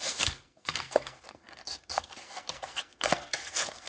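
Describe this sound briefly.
Cardboard toy packaging being torn open by hand.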